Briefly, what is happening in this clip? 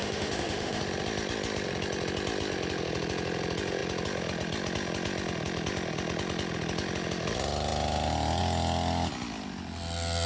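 A Husqvarna 51 two-stroke chainsaw engine driving a mountain bike, running hard.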